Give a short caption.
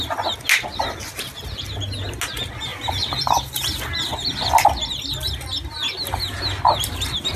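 Newly hatched chicks peeping in a fast, unbroken stream of short high chirps.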